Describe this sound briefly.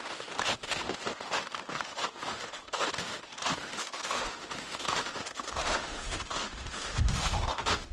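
Snowshoes crunching in packed snow, a continuous run of irregular crunching footsteps.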